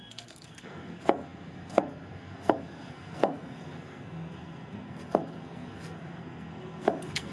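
Kitchen knife chopping peeled garlic cloves on a cutting board: six sharp knocks, four in a row about two-thirds of a second apart, then two more after longer gaps.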